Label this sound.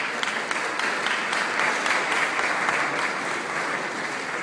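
applause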